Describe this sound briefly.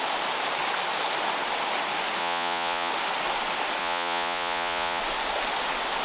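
Small freestone mountain stream running over rocks.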